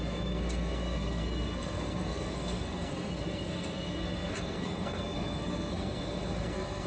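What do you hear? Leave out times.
Plastic filament wrapping machine and the workshop machinery around it running with a steady hum and several steady whining tones, broken by a few sharp clicks and knocks.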